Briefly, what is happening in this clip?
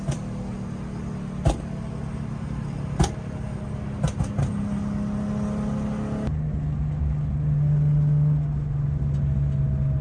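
Hyundai Genesis Coupe's 3.8-litre V6 heard from inside the cabin while accelerating on the highway.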